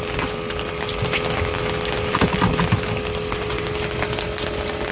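Scattered ticking of the first raindrops of a downpour hitting the boat and the water, with a few louder knocks about halfway through and a faint steady hum underneath.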